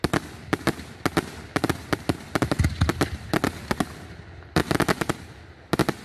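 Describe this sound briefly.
Fireworks display: scattered sharp bangs.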